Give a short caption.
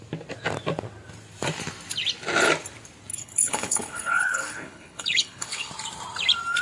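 Budgerigars chirping and chattering: many short scattered chirps.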